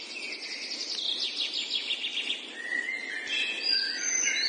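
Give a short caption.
Several birds singing and calling: rapid trills of repeated notes and short gliding whistles, over a steady background hiss.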